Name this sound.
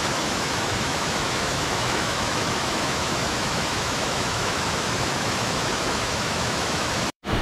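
stream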